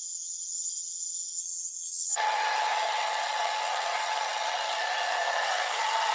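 Hair dryer with a diffuser attachment running steadily while drying wet curly hair. About two seconds in, the sound jumps abruptly to a fuller, lower rush of air with a steady whine.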